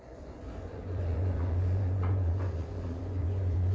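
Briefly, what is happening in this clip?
ThyssenKrupp passenger lift car travelling, heard from inside the car.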